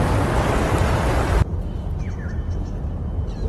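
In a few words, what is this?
ambience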